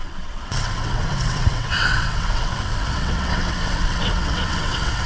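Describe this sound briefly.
Boat's outboard motor running steadily under wind and water noise.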